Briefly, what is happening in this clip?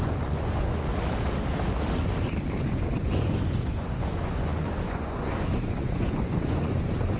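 Wind buffeting a moving action camera's microphone while skiing downhill, mixed with the hiss and scrape of skis running over spring snow.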